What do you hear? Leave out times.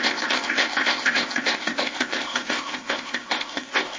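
Retrol VE-01 crossbeam vacuum (flame-gulper) model engine running slowly.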